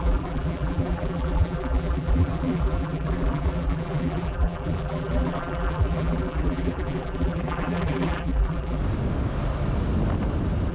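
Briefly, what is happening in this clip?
Kawasaki Z650 motorcycle's parallel-twin engine running steadily on the move, with wind noise buffeting the microphone.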